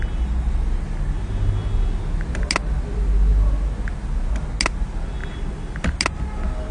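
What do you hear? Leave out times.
Computer mouse clicking.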